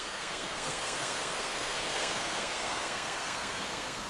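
Ocean surf breaking and washing over a rocky shore, a steady rush of waves.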